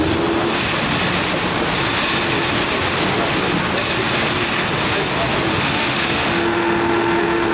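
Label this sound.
construction machinery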